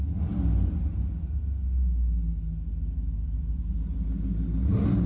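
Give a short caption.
A 350 cubic-inch small-block Chevy crate V8 with a Holley 600 CFM carburetor, idling and revved in about five short throttle blips.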